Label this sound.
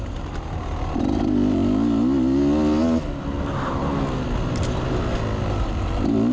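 motorcycle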